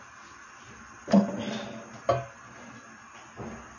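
A metal cooking pot clunking against a gas stove's burner grate: one sharp knock with a short ring after it, then a smaller knock a second later and a faint one near the end.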